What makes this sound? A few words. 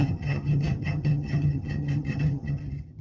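scraping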